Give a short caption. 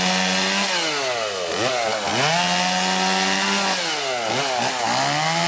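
Stihl MS 180 C two-stroke chainsaw cutting through a seasoned post oak log.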